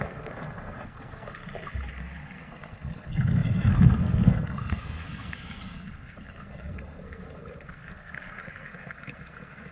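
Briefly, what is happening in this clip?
Scuba regulator breathing heard underwater.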